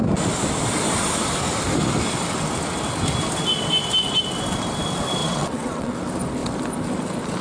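Road traffic noise, with motorbikes and other vehicles running on a small-town road. There is a brief high chirp near the middle, and a steady low engine hum in the last two seconds.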